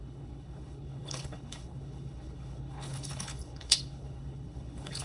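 Soy sauce being poured from a bottle into a tablespoon, a few faint brief drips and splashes with a small click about four seconds in, over a steady low hum.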